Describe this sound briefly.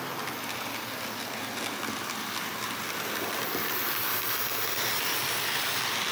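Märklin H0 model steam locomotive and coaches running on Märklin C track: a steady rolling rattle of the locomotive's motor and the wheels on the rails, growing a little louder as the train nears.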